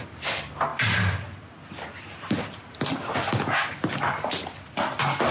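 Footsteps on a hard floor with light, irregular clicks and knocks as a tray is carried across the room; one louder knock about a second in.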